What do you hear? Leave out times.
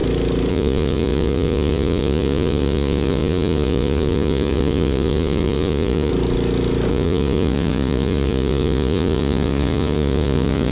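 Craftsman two-stage snowblower's gas engine running steadily under load while the auger and impeller chew through deep snow and throw it out of the chute.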